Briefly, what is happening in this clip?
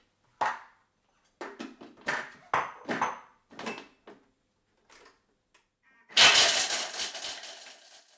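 Pieces of chopped dark chocolate clattering into a Thermomix's stainless steel mixing bowl in a series of short knocks and clinks.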